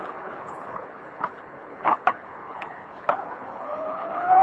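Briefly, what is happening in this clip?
Riding noise and city traffic heard from a small electric dirt bike.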